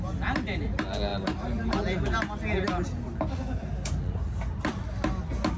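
Large knife chopping tuna flesh into cubes on a round wooden chopping block: about ten sharp knocks, roughly two a second.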